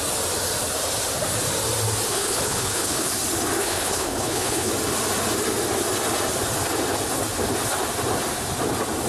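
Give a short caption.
High-pressure washer jet spraying water onto a truck's wheels and chassis: a loud, steady hiss of spray and splashing that shifts a little as the jet moves.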